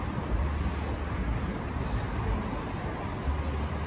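Street traffic on a busy city avenue: a steady wash of road noise with a low engine rumble from passing vehicles that swells a few times.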